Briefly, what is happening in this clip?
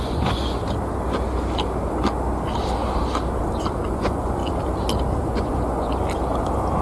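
Close-up chewing of a mouthful of katsudon, fried pork cutlet and rice, with small wet mouth clicks over a steady background hiss.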